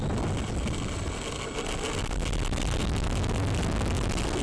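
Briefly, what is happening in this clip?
Battery-powered RC airplane's motor and propeller heard from a camera strapped under the plane.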